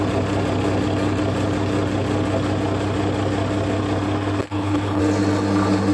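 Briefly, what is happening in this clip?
Drill press running steadily with a constant motor hum while a wide bit bores out a hole in a small wooden template block.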